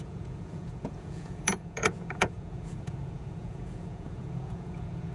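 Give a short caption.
A BMW's engine idling, heard from the trunk beside the battery.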